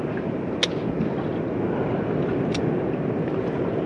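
Steady wind rumble on the microphone with water noise around a small fishing boat, and two short sharp clicks about two seconds apart.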